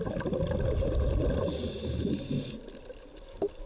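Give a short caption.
Scuba diver's regulator breathing underwater.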